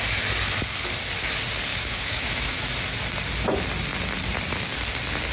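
Beef chuck steak searing on a hot flat-top griddle, sizzling steadily, with a couple of faint ticks.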